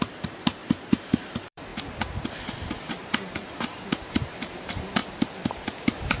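Pestle pounding in a small mortar, rapid rhythmic knocks at about four a second, with a few louder, duller thumps near the end.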